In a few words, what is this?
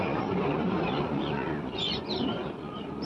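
stirring spatula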